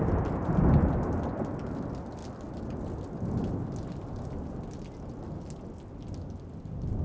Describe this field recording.
sudden thunderstorm on solstice evening, the drain can't take all the water, (Sony PCM D50 120°)